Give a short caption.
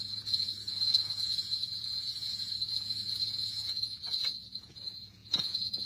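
Crickets trilling in a steady, high night chorus.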